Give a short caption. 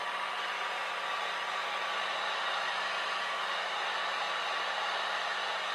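Small handheld hair dryer running steadily, its rushing air carrying a constant motor whine.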